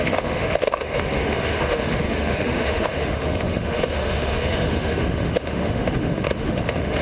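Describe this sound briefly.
Mountain bike riding fast down a dirt singletrack: steady rolling noise of the tyres on the trail, with the bike rattling and knocking over bumps throughout.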